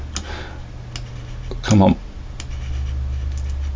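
About five faint, scattered computer mouse clicks over a low steady hum.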